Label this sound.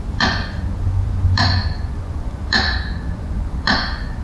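metronome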